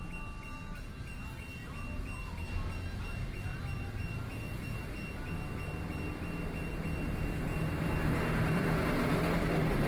Daye Rd., Beitou Dist., Taipei City - Garage warning sound
Garage warning sound, Traffic Noise, Sony PCM D50 + Soundman OKM II
台北市 (Taipei City), 中華民國, July 2013